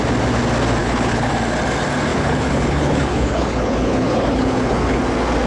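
Taiwan Railway DR1000 diesel multiple unit pulling out and passing close by at low speed: a steady diesel engine note with the rumble of the train rolling on the track. One of the low engine tones drops away about three seconds in.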